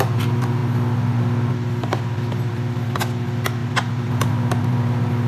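Lid lifted off a microwave cooking box, then a metal spoon knocking against the box while stirring: a string of light, sharp clicks at an uneven pace over a steady low hum.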